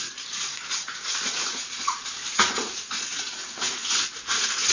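Plastic courier pouch crinkling and rustling as it is torn open by hand, with sharper rips about two and a half seconds in and again near the end.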